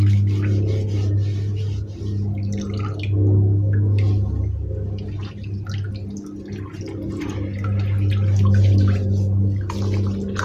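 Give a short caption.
Raw tripe being washed by hand in a plastic basin of water: irregular sloshing, squelching and water dripping and splashing back into the basin. A steady low hum runs underneath.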